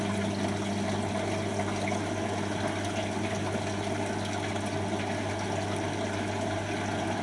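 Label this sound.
washing machine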